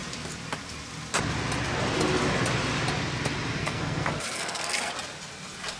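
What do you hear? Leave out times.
Hand woodworking with a machete and knife: a few sharp blade strikes on wood over a steady low mechanical hum.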